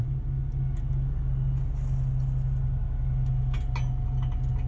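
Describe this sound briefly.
Steel tow chains clinking and rattling against the steel of a school bus's front bar and a tow truck's underlift as they are hooked up, over a truck engine idling steadily.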